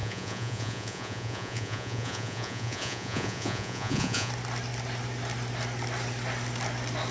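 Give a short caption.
O gauge model train running on tubular track: a steady low electric hum with a light metallic rattle of wheels on the rails.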